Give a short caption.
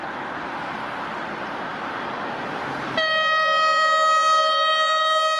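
Renfe UT-440 electric train sounding its horn as it passes at speed: one long low note.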